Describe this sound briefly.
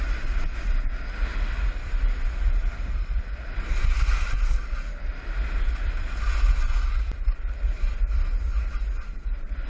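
Skis hissing and scraping across snow on a downhill run.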